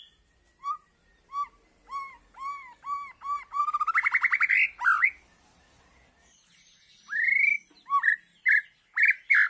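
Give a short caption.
White-rumped shama (murai batu) singing.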